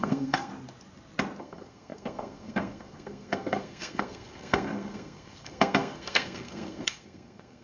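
Clothes iron being moved and set down on the painting table: irregular sharp clicks and knocks, roughly one every half second to second. The iron shuts itself off when it is not moving.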